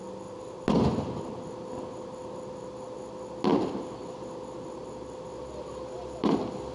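Aerial firework shells bursting in the sky: three sharp booms about three seconds apart, each followed by a fading echo.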